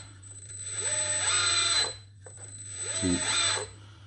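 Hydraulic pump of an RC teleloader model whining as the hydraulic ram tilts the front attachment coupler. The whine starts about a second in, rises briefly in pitch and runs about a second.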